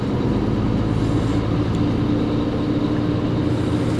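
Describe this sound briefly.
Bus engine and road noise heard from inside the cabin, a steady low hum.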